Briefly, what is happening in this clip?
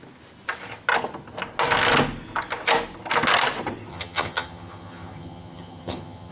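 A door being opened.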